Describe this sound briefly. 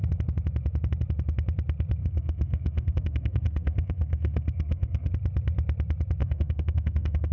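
A motorcycle riding on a gravel road: a steady low engine drone with road rumble.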